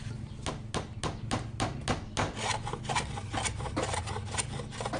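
A small hammer tapping on a thin wooden door panel while the fabric sleeve is fixed between the door pieces. There are about seven sharp, evenly spaced taps, roughly three or four a second, and then quicker, lighter taps.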